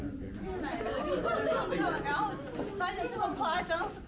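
Chatter of several people talking at once, some voices high-pitched, louder in the second half.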